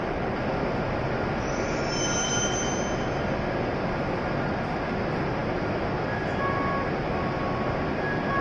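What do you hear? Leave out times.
E7 series Shinkansen train pulling slowly into the platform and braking to a stop.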